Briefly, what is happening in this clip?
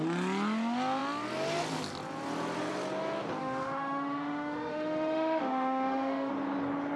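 Audi R8 V10 Plus (5.2-litre V10) and Audi RS6 Avant (twin-turbo V8) idling at the line.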